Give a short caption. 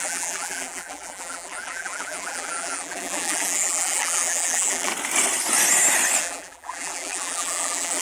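ECX Torment RC short-course truck with a 4000kv brushless electric motor, whining under throttle in several surges as its tyres scrabble and spray loose dirt and gravel.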